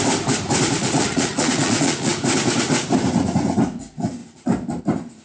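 Drum and lyre marching band playing, with snare drums beating a fast, dense cadence; about four seconds in it thins to separate, spaced-out hits.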